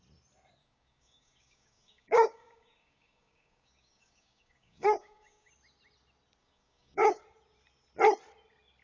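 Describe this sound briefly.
A dog barking.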